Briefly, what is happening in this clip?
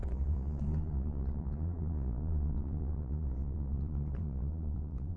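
Low, steady road and engine rumble heard inside the cabin of a moving Maybach, with a few faint clicks.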